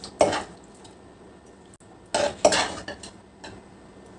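Metal kitchen utensils clinking and clattering against stainless-steel cookware: a short clatter about half a second in, then a longer cluster of clinks around two and a half seconds in, over a faint background hiss.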